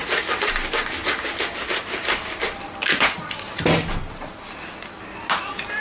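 A spice shaker shaken over a salad: a fast, dense rattle of small clicks for about three seconds. It is then set down on a wooden table with a couple of sharp knocks, the louder one about three and a half seconds in, and a few light clicks follow.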